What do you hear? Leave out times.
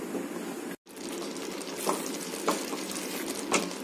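Creamy cashew-and-cream chicken gravy bubbling in a non-stick pan as it comes to the boil: a steady fine fizzing and popping.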